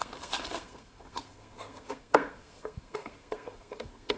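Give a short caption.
Plastic shell and trim of a Gotway Mten3 electric unicycle being handled and pried apart during disassembly: scattered clicks and knocks.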